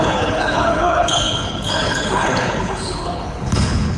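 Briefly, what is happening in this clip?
Basketball game sounds in a large echoing gym: a ball thudding on the court floor several times, with indistinct players' voices and a short high squeak.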